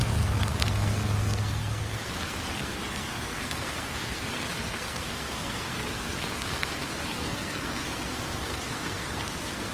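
Steady rain falling on a garden, an even hiss. A louder low hum fades out in the first two seconds.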